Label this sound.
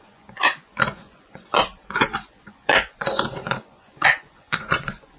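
wooden balls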